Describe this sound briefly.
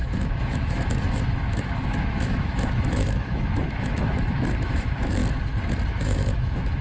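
Wind rushing over a bike-mounted action camera's microphone at about 40 km/h, a steady rumble with the road bike's tyres humming on the chip-seal road.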